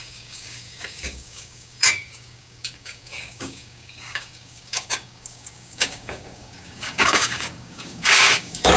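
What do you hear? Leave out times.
Hammer tapping a screwdriver against the lip of a stuck cover on a Kawasaki KV75 two-stroke engine case, to work the cover loose.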